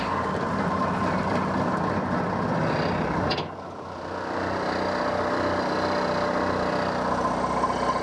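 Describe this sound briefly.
Engine of a tracked, remote-controlled forestry winch running steadily, its pitch wavering a little.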